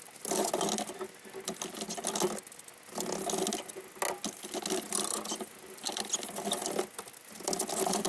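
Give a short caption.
Irregular bursts of ratcheting clicks and rattles, consistent with the hand-cranked winch of a material lifter being wound to raise and settle a timber A-frame.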